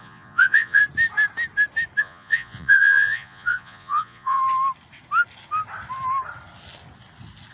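A person whistling to call a dog. It opens with a quick run of short whistled notes, about five a second, then moves to a few longer held notes that drop lower in pitch.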